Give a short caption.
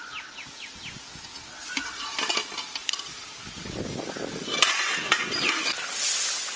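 Pointed-gourd curry in coconut milk simmering and sizzling in a metal karahi: a steady hiss with occasional sharp clicks.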